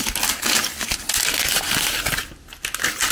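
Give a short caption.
Candy and surprise-egg packaging handled and opened by hand: plastic and paper wrappers crinkling and tearing, with many sharp clicks and crackles.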